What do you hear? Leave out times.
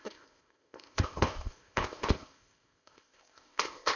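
Competition pistol firing in quick pairs.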